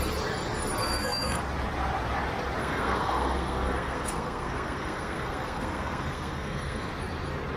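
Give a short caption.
Steady street ambience: a continuous low rumble of road traffic with no distinct single event.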